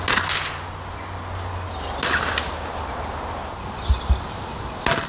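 Three shots from a Daystate Mk4 iS pre-charged pneumatic air rifle, each a sharp crack, about two seconds apart; the first two are followed by a fainter tick.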